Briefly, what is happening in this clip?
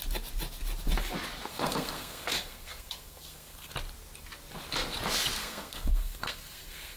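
Small parts of a Roberts RFM3 radio's case being handled and worked on by hand.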